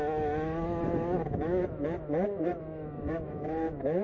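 KTM SX50's 50cc two-stroke engine revving hard. Its pitch holds high at first, then rises and falls several times as the throttle is worked, with brief dips about two seconds in and near the end.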